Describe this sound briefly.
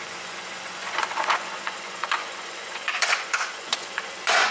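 A thin plastic face mask cracking and snapping under a slowly rolling car tyre.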